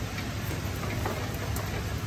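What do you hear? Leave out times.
Diesel engine of a Mitsubishi Fuso Canter dump truck running steadily at idle, heard from underneath the truck, with a few faint light ticks.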